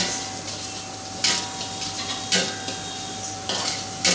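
Metal spatula knocking and scraping against a steel wok while shredded cabbage, capsicum and carrot are stir-fried: about six irregular clinks.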